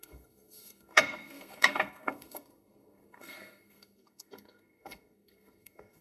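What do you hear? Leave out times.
Hand work on a lawn tractor's steel steering sector gear. Scattered clicks and clinks of metal parts sound as a nut is threaded onto the pivot bolt and the gear is set in place.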